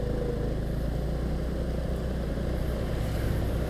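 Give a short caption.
Motor scooter running along a town street at low speed.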